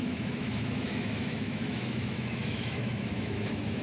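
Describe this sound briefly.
Steady low motor rumble.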